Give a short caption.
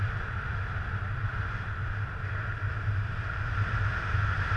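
Wind rushing over the microphone of a camera carried on a paraglider in unpowered soaring flight: a steady low rumble and hiss that swells and eases.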